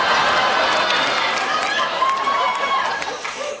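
A live studio audience laughing, a dense crowd sound that eases off near the end.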